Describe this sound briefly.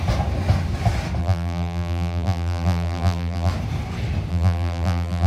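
Open freight wagons of a long goods train rolling past, their wheels clicking over rail joints in a steady run of clacks over a continuous low rumble.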